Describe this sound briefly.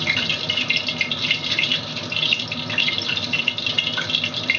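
Diced chicken sizzling in oil in a steel wok, with a steady fine crackle throughout, while a metal spatula and strainer are worked through the pieces with small clicks and scrapes.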